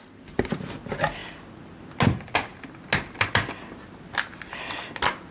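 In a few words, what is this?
airliner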